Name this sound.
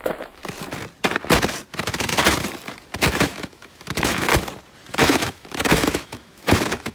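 footsteps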